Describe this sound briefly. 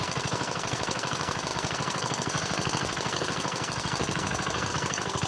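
Small engine running steadily at one speed with a rapid, even knocking beat.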